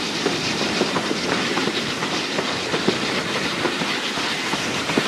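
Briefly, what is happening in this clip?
Steam-hauled train heard from the window of a moving coach. The BR Standard 4 class 2-6-0 steam locomotive works ahead with a quick, even rhythm of exhaust beats and hiss, over the clickety-clack of the coaches' wheels on the rail joints.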